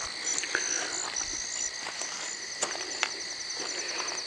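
A night-time chorus of insects: steady high-pitched trilling with a fast, evenly repeating chirp above it, several chirps a second. A few faint clicks and scuffs are scattered through it.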